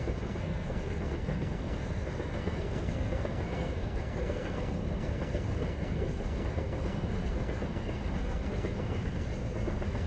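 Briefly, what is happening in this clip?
Freight train of covered hopper wagons rolling past close by: a steady loud rumble and clatter of steel wheels on the rails.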